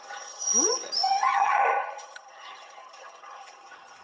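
A dog gives one short, high, wavering whine about a second in.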